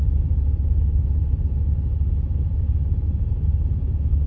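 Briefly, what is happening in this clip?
Freight train of tank cars rolling steadily past a level crossing, heard from inside a stopped car as an unbroken low rumble.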